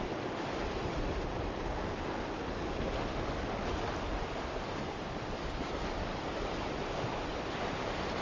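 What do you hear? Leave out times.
Sea waves washing and breaking against shore rocks in a steady surf noise, with wind buffeting the microphone.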